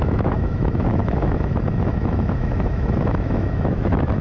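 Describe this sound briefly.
Motorcycle engine running while riding, under heavy wind noise on the microphone.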